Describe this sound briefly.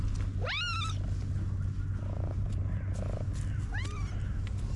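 Black cat purring with a steady low rumble, giving two high, kitten-like meows that rise in pitch.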